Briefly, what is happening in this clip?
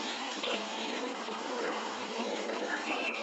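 Scattered bird chirps and calls over a faint, steady outdoor background hiss, with a few footsteps on grass in the first moments.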